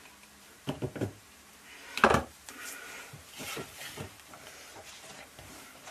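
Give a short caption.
Plastic utensils and containers knocking on a wooden table: a single knock, a quick cluster of knocks.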